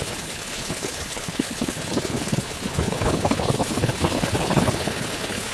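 De Havilland Tiger Moth's four-cylinder inverted engine idling on the ground, its propeller turning, running with an uneven pulsing.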